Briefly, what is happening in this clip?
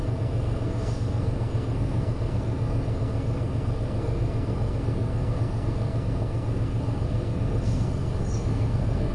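Truck engine idling steadily, a low even rumble heard from inside the cab, with a few faint clicks.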